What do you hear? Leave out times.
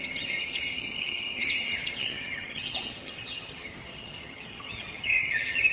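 A chorus of many birds calling at a dusk roost: short repeated chirps and trills.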